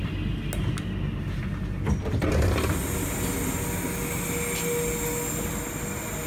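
Sprinter Light Train passenger door opening at a station stop: a steady rumble inside the train, two sharp clicks about half a second in, then a loud sudden burst of noise about two seconds in as the sliding door opens. Afterwards a steady hum with a held tone continues as the doorway gives onto the platform.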